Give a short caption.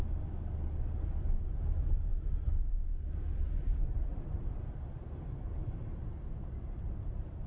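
A van driving on the road.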